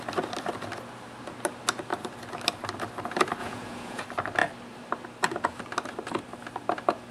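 A flat screwdriver tightening the retaining screws on a Stihl MS260 chainsaw's air filter. It makes a run of light, irregular clicks and ticks as the blade works in the screw slots and the filter seats on its housing.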